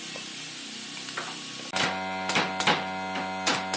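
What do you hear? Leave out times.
Power tools running in several separate stretches, some with a high whine, with knocks of wood being handled in between.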